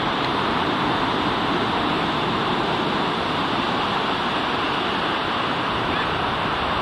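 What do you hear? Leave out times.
Steady rush of ocean surf breaking on the beach, with wind on the microphone.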